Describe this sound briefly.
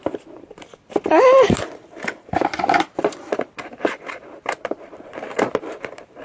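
Scissors snipping and scraping along the seal of a cardboard box, with the cardboard rustling and crinkling as it is handled and pried open.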